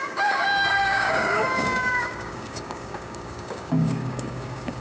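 A rooster crowing once: a held call of about two seconds that dips slightly in pitch at the end. About three and a half seconds in comes a short, low sound.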